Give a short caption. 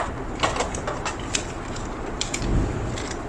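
Light, scattered clicks and taps of small objects being handled.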